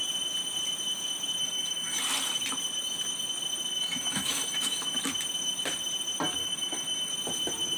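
Hollow knocks and clatter as a cooked bamboo tube is knocked against the floor to shake the fish out onto a plate. The knocks are scattered, with a sharp one about six seconds in and another near the end, over steady high-pitched tones in the background.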